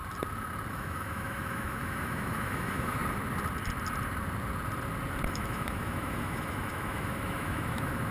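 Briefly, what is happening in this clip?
BMW motorcycle riding along a rough dirt track: steady engine and road noise throughout, with a handful of sharp knocks and clatters scattered through it.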